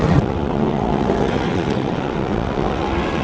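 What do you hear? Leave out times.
Auto-rickshaw (tuk-tuk) ride heard from inside the cab: steady engine and road noise.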